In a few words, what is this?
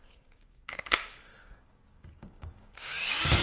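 cordless drill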